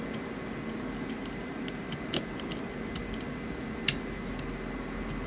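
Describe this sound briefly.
A dimple lock pick working the pin-in-pin stacks of a Kenaurd Mul-T-Lock-style mortise cylinder under tension, giving faint, scattered metallic clicks and small scrapes.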